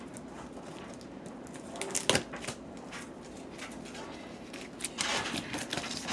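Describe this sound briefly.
Cardboard box sealed with electrical tape being pulled open by hand.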